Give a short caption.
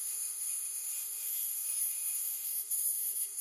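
A couple of light clicks.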